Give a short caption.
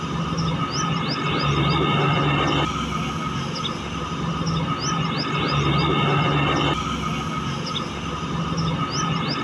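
Birds chirping over a steady low hum.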